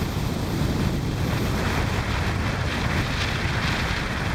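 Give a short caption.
Wind buffeting the microphone of a moving motorcycle, over the steady low rumble of its engine and the road.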